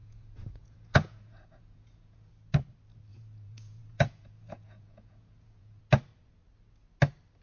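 Chopping with a blade: five sharp strikes spaced one to two seconds apart, with a couple of lighter taps between, over a steady low hum.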